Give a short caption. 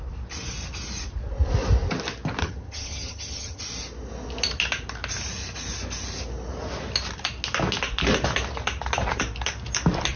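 Aerosol spray paint can hissing in many short bursts as a wheel is sprayed. Part way through, a stretch of quick rattling clicks, the can's mixing ball as the can is shaken.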